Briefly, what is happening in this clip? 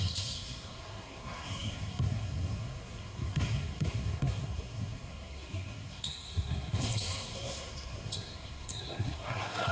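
Basketball game on an indoor hardwood court: the ball bouncing.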